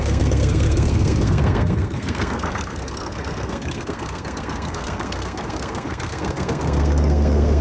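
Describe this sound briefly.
de Havilland Tiger Moth's Gipsy Major four-cylinder engine and propeller running at low power.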